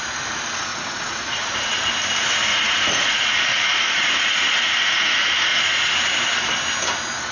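A model vehicle on an HO layout running past, its small electric motor and wheels making a high whirring hiss that swells and then fades away, with a single click about three seconds in.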